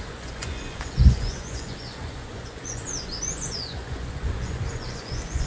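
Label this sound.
bird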